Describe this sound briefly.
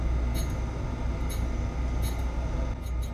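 Surface grinder's abrasive wheel grinding the ends of high-speed-steel cutter blanks held in an angle-vise fixture: a short scratchy burst each time the table carries the work under the wheel, over the steady hum of the wheel motor.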